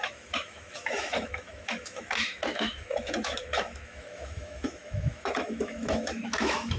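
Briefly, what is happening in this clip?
Scattered irregular clicks and knocks from hands handling the plastic case of an open Epson L220 inkjet printer.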